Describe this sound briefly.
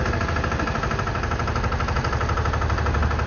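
Massey Ferguson 5118 mini tractor's single-cylinder 825 cc diesel engine running steadily as the tractor is driven, a fast even knocking beat.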